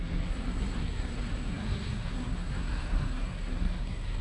平安公園, 大安區, Taipei City - Footsteps and Traffic Sound
End of working hours, Footsteps and Traffic Sound
28 July 2015, 18:30